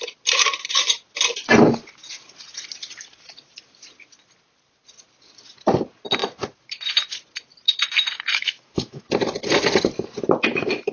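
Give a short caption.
Small cast-iron and steel slide-rest parts of a Barnes velocipede treadle lathe clinking, knocking and scraping as they are handled and fitted together by hand. A faint steady hum comes first.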